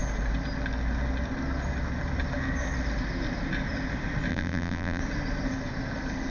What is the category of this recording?
Soundscapes > Nature